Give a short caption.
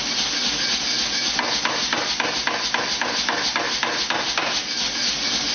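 Power hammer striking a red-hot mild steel bar in a rapid, continuous run of blows, flattening the blade of a forged spatula.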